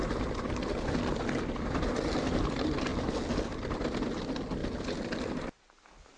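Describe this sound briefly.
Wind rushing over the microphone and rolling rumble from a mountain bike moving fast along a trail.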